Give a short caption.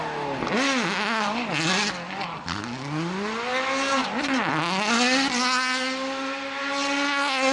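Ford Fiesta WRC's 1.6-litre turbocharged four-cylinder engine revved hard and dropping again and again as the car spins donuts, with tyres squealing on the tarmac.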